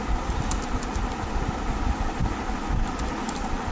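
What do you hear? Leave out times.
Computer keyboard typing.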